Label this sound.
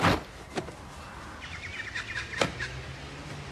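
alarm clock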